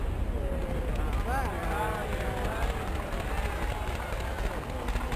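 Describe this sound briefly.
Aerial firework shells in a pyrotechnic display.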